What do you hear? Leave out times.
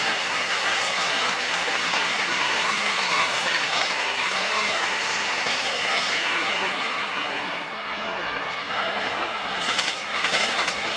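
A Korail electric locomotive's train passing.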